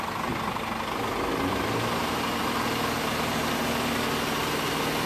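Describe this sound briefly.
Scania P410 tractor unit's 410 hp diesel engine idling steadily.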